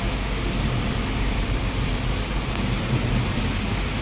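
Heavy rain falling, a steady even hiss over a constant low rumble.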